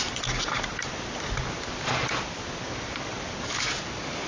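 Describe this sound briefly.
Handling noise from a rifle-mounted camera being carried: scattered light clicks and rattles.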